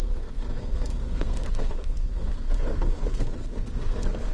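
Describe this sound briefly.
A Jeep crawling slowly over a bumpy dirt trail: a steady low engine and drivetrain rumble, with frequent knocks and rattles as the wheels drop over ruts and rocks.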